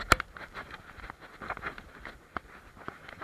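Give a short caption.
A camera harness on a walking German Shepherd jostling with the dog's stride, with its paws on stones.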